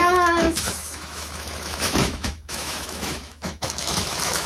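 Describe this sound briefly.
Plastic packaging on pajama sets crinkling and rustling in quick, irregular bursts as the packs are handled and stuffed into a plastic bag. A few short, high voice sounds come in between.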